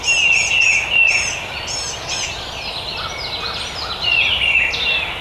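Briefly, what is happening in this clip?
A wild turkey gobbling, its rapid rattling calls standing out among many songbird chirps and calls.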